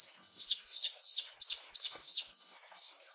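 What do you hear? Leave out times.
Female bar-winged prinia (ciblek) calls used to lure males.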